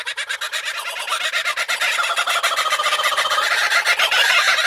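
Two laughing kookaburras calling together: their laughing call, a rapid, even run of cackling notes, about ten a second, growing louder toward the end.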